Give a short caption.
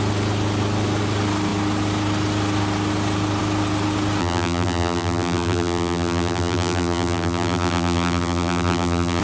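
Esteban 9-in-1 multi-purpose chopper/shredder running steadily while leafy green plant material is fed into it.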